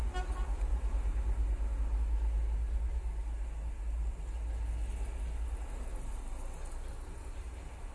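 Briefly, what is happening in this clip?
TEP70 diesel passenger locomotive approaching and passing with an express train: a heavy, steady low rumble from the engine and the rolling train.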